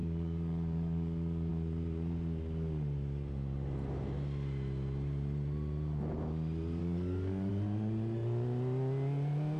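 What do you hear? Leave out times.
Kawasaki Ninja ZX-25R's 249 cc inline-four engine through a Yoshimura R-11 exhaust. It holds a steady low note while rolling slowly.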